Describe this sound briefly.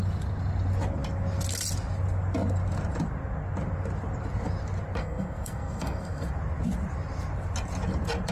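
Bare copper ground wires being twisted together with pliers.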